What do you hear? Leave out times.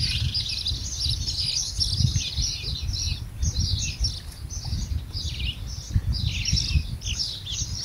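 Small birds chirping and chattering continuously, many short overlapping calls, over a low uneven rumble.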